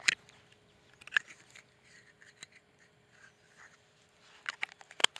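A jar of Gulp! Alive! minnow bait being opened and handled: its screw lid twisted off and fingers picking out a soft bait, a scatter of small clicks and scrapes, with a sharper cluster near the end.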